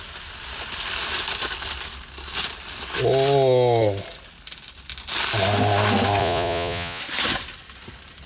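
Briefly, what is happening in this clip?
Plastic bubble wrap crinkling and crackling as it is pulled apart by hand.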